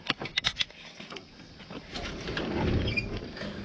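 Handling of a utility trailer's wooden ramp gate: a quick run of light clicks in the first second, then a rustling scrape that swells and fades.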